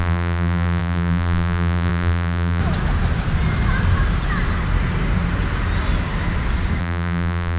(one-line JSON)
{"title": "空軍十五村, North Dist., Hsinchu City - in the Park", "date": "2017-09-19 17:44:00", "description": "in the Park, Many children are on football lessons, traffic sound, bird, Binaural recordings, Sony PCM D100+ Soundman OKM II", "latitude": "24.80", "longitude": "120.96", "altitude": "23", "timezone": "Asia/Taipei"}